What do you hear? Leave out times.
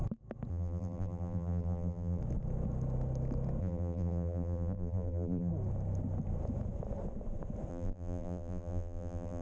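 Yamaha MT-15's single-cylinder engine running steadily at low road speed under wind noise, the sound of a motorcycle ridden slowly.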